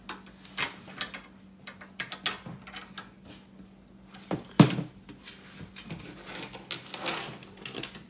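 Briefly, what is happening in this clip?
Irregular metallic clicks, taps and rattles of small screws, lock washers and nuts being handled and fitted by hand into a steel typewriter-table frame.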